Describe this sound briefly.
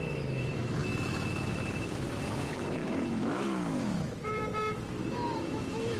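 A procession of motorcycles riding past, engines running and revving up and down, with horns tooted repeatedly, sometimes in quick runs of short blasts.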